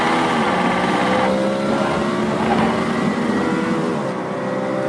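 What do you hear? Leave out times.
Car engine revving sound.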